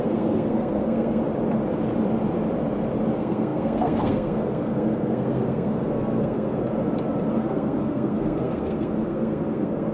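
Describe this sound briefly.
Steady road and tyre noise with engine hum inside a car's cabin while driving at expressway speed.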